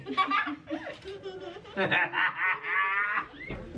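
High-pitched laughter and giggling, louder about halfway through and ending in a wavering, pulsing squeal.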